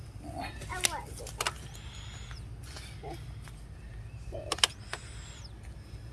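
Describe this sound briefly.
Tractor engine idling steadily with a low rumble, with scattered light knocks and taps over it.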